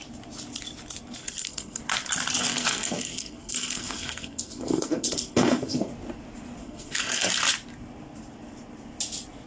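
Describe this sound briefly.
Small hard plastic toy accessories clicking and clattering against each other as hands pick them up and gather them, mixed with plastic rustling and crinkling. It comes in several bursts with quiet pauses between them.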